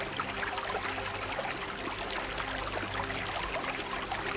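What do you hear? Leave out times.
Shallow stream running over rocks.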